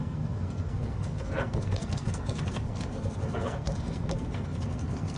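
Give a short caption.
A bristle brush dabbing epoxy resin into fiberglass cloth to wet it out, making soft, irregular taps and pats, over a low steady background rumble.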